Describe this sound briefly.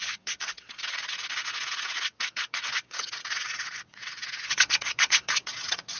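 A model rocket fairing's edge rubbed rapidly back and forth on the sandpaper of a long hand-held sanding tee, knocking off the high spots.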